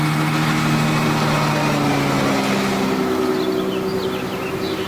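Steady vehicle engine hum that shifts in pitch a little past halfway through, with a few short bird chirps in the second half.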